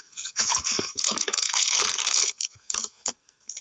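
Card packs and a cardboard hobby box being handled, rustling and scraping in quick, irregular crackles that thin out near the end.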